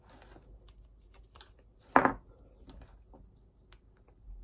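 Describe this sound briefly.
Handling noise from in-ear earphones and their cable being turned over in a gloved hand: scattered light clicks and rustles.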